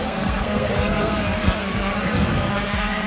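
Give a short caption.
Several 85cc two-stroke motocross bikes racing, their engines revving up and down with the notes overlapping.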